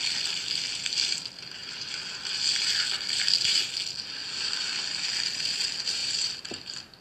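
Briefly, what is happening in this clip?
Hands pressing into and scooping through a heap of dry crushed soap chips, a crisp steady crunching and rustling that rises and falls with each handful.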